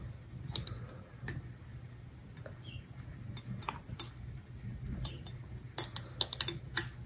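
Metal 90-degree hook clinking and scraping against the inside of a glass orchid flask as it teases plantlets out through the neck: faint scattered clinks, coming thicker about six seconds in.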